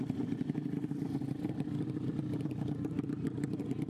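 A 150 cc drag-race motorcycle engine running loud and steady, holding its revs without rising or falling.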